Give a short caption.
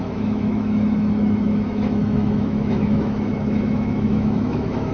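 ADL Enviro 200 single-deck bus heard from inside the saloon, its engine and unusually loud Voith automatic gearbox whining.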